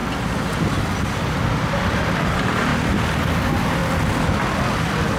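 JCB 3DX backhoe loader's diesel engine running steadily under working load while the backhoe arm is worked and the bucket is brought down into the soil.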